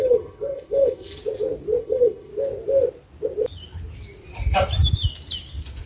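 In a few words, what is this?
dove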